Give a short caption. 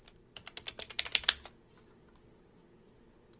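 Typing on a computer keyboard.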